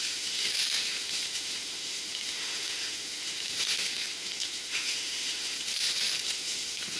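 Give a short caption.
Plastic bag of mixed salad leaves crinkling in short bursts as handfuls of leaves are pulled out.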